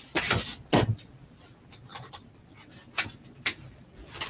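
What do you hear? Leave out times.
Handling noise from fitting a drawing board onto an Artristic studio easel.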